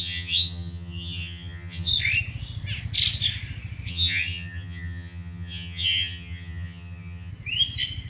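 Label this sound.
bird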